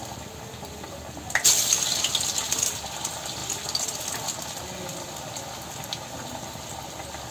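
Hot oil sizzling around urad dal vadas (minapa vadalu) deep-frying in a kadai. Nearly one and a half seconds in, fresh batter goes into the oil and the sizzle jumps to a loud hiss, then settles into steady, vigorous bubbling.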